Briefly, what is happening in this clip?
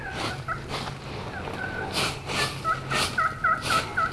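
Wild turkey yelping in runs of short, evenly spaced notes, with sharp clicks scattered among them.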